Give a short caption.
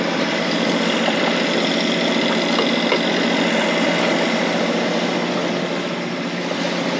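A sailboat's inboard diesel engine running steadily, a constant hum.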